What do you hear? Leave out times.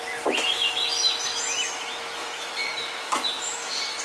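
High heels stepping on wooden deck boards: a handful of sharp, separate taps spread through, while small birds chirp and sing in the background.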